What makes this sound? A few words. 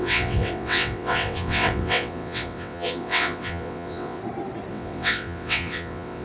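hand tools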